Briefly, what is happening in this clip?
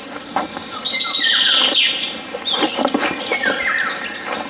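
Birdsong outdoors.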